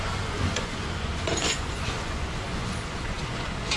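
Three short clinks of metal utensils against stainless steel bowls and trays, the middle one longer and ringing, over a steady low background rumble.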